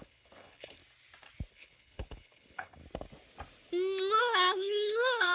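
A few light knocks and taps as small toys are handled on a wooden surface, then, about four seconds in, a child's voice humming a wavering tune, the loudest sound.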